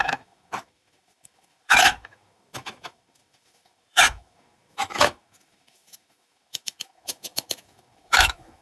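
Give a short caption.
Plastic toy vegetables knock into a plastic toy pot one at a time, several separate knocks with light clicks of handling between.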